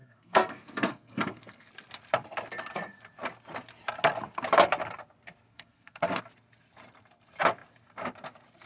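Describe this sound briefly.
Irregular clicks, knocks and rattles as the valve cover of a 2007 Hummer H3's 3.7 engine and the plastic wiring-harness connectors around it are shifted and worked out by hand.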